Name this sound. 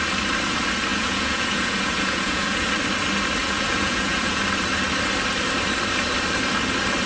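fountain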